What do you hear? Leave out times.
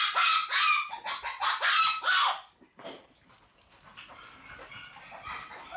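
Shiba Inu puppies yipping and barking in play.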